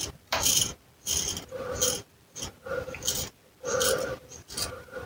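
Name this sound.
safety razor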